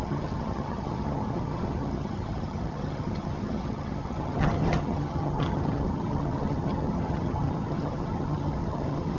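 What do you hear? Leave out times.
Steady low rumble of a car driving on the road.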